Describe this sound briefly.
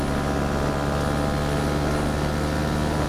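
2016 Yamaha MT-125's single-cylinder four-stroke engine through an Akrapovic titanium exhaust, running at a steady engine speed while the bike is ridden through a bend, with wind rush.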